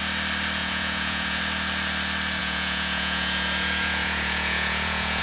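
Generac 4000-watt portable gas generator engine running steadily at one even pitch.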